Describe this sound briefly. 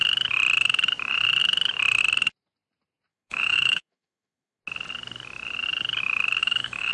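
A frog calling.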